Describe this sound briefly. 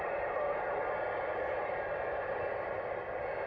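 Uniden Grant XL CB radio on receive over a skip band: a steady wash of static and band noise with faint, garbled distant voices.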